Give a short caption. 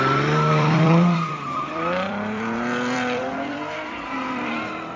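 Ford Mustang launching into a slide, tyres squealing.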